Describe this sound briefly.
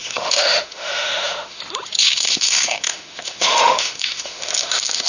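Kinder Surprise egg being unwrapped and opened by hand: the foil wrapper crinkles and tears, and the chocolate shell crunches, in irregular bursts with sharp clicks.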